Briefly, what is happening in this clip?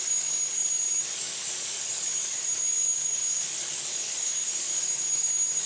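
The gas turbine engine of the Squirt 2 turbine jet boat running steadily, giving a loud, constant high-pitched whine over a rushing noise.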